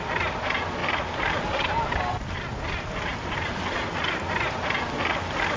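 Chorus of a northern gannet colony: many birds calling at once in short overlapping calls, over the steady low rumble of a boat engine.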